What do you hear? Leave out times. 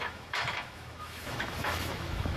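Aluminium extension ladder knocking and clattering as it is carried and handled: a string of irregular sharp knocks.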